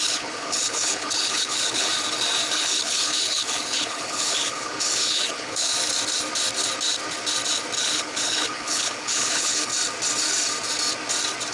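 A wood lathe spinning a wooden spindle while a hand-held turning tool cuts into it, roughing out a bead: a rough shaving, scraping noise that rises and falls with each pass, over the steady hum of the lathe. About a second before the end the cutting stops abruptly and only the lathe's hum is left.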